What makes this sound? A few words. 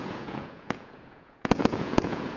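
firework cake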